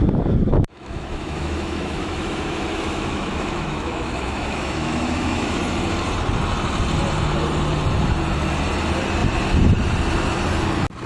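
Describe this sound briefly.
Heavy truck engine running steadily.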